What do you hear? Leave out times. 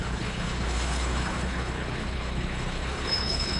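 Motorcycle engine running.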